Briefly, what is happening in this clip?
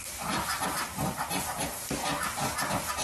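A coin scraping the coating off a scratch-off lottery ticket: faint, quick rubbing strokes in short bursts.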